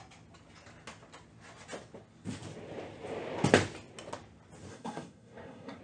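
Light tabletop handling noises from trading-card packs and cards: scattered soft clicks and rustles, with one sharper knock a little past halfway.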